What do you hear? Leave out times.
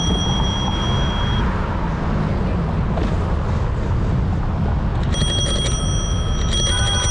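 Steady wind and traffic noise from a bicycle ride in city streets.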